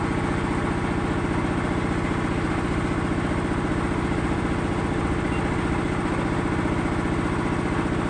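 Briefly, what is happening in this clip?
Small engine driving concrete-block (batako) making machinery, running steadily.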